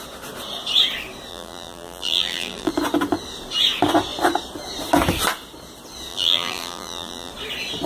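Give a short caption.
Cat scrabbling and pawing inside a cardboard box: irregular bursts of scratching and rustling on the cardboard with a few knocks.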